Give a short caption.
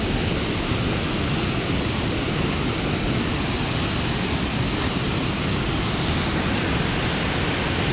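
Waterfall and stream water rushing.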